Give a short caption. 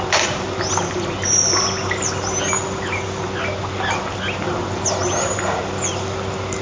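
Wild forest birds calling: scattered short high chirps and quick down-slurred whistles, with a few sharper, louder notes, over a faint steady low hum.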